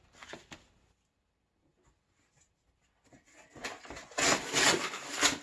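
Corrugated pizza-box cardboard being torn by hand, a run of loud ripping noises in the second half after a quiet stretch with a few soft rustles.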